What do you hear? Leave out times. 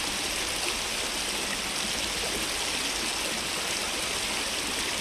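Small stream in Todoroki Valley flowing steadily, an even rushing of water.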